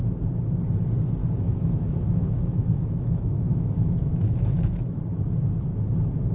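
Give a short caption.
Car driving at expressway speed, heard from inside the cabin.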